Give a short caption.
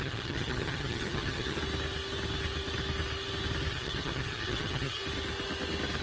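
Electric hand mixer running steadily at one speed, its beaters whipping a cream and condensed-milk mixture in a plastic bowl, with a constant motor hum.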